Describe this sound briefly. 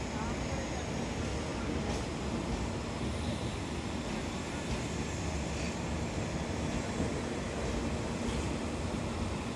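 A passenger train of LHB coaches rolling in along the platform: a steady rumble of wheels on rail, with a few sharp clicks.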